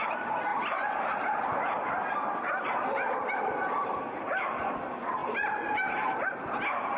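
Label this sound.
dog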